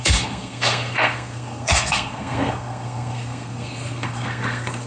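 Five sharp knocks and thumps in the first two seconds, as things are handled and set down in a small room, then faint handling rustles. A steady low hum runs underneath.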